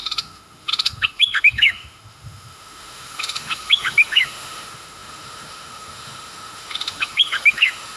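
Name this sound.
bulbul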